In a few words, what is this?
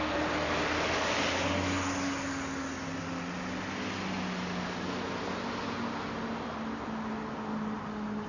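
siren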